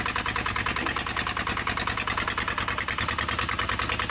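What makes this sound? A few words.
boat engine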